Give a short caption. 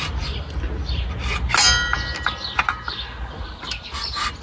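Scattered clicks and knocks as a cordless circular saw is handled.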